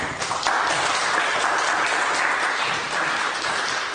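Congregation applauding: many people clapping together in a dense, steady patter.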